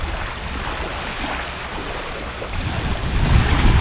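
Gusty wind buffeting the microphone, with waves washing on the water; the low rumble of a gust swells near the end.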